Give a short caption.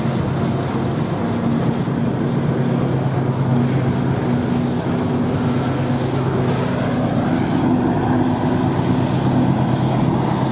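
Diesel locomotives hauling a heavy freight train, their engines running steadily under load.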